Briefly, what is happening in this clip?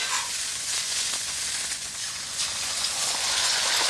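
Steaks and eggs sizzling on a hot flat-top griddle.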